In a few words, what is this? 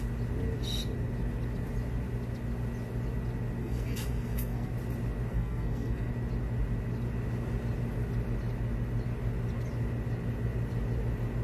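hum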